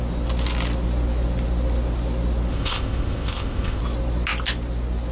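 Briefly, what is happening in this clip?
Crisp butter-toasted white bread being bitten and chewed close to the microphone: soft crunches.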